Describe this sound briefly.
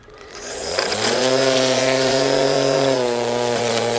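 PowerSmart 40-volt cordless string trimmer starting with a click.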